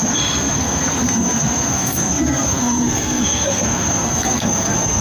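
Crickets trilling: one steady, faint, high-pitched tone, with a few faint short chirps scattered over a low background hum.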